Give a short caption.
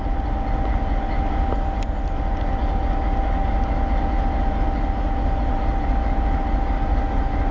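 Czech class 754 'Nurka' diesel locomotive idling at a standstill, with a steady low engine rumble and a steady high-pitched whine held over it.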